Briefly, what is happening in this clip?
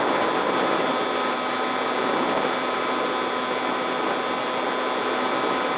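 Steady multi-tone whine of an RC model plane's motor, heard from the camera mounted on the plane.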